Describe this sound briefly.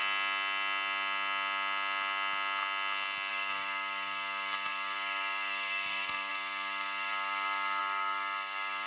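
AC TIG welding arc on aluminium, buzzing steadily as filler is added across a wide gap.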